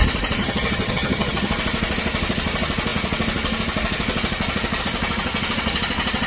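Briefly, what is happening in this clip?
Model steam locomotive chassis running fast on compressed air fed through a hose: a rapid, steady machine-gun-like clatter of cylinder exhaust beats and moving rods, with strong air hiss.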